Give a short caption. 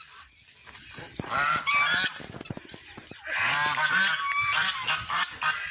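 Domestic geese honking loudly in repeated, overlapping calls.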